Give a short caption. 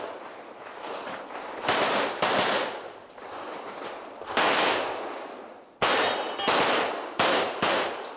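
Semi-automatic pistol shots fired in quick pairs and rapid strings during a practical-shooting stage, with short breaks between strings while the shooter moves.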